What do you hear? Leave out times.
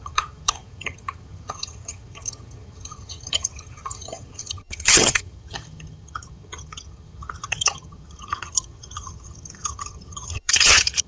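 ASMR-style crunching and chewing mouth sounds close to the microphone.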